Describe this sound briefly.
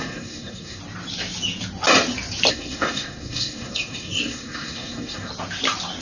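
Rats swimming and splashing in a shallow inflatable pool of water.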